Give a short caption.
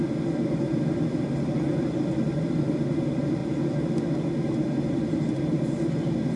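Steady cabin noise of a Boeing 737 taxiing, its CFM56 engines running at taxi power with a constant low hum, heard from a seat over the wing.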